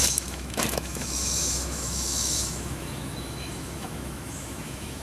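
Insects buzzing: a high, hissy drone that swells for about a second and a half, from about a second in, then fades. Two short clicks sound in the first second.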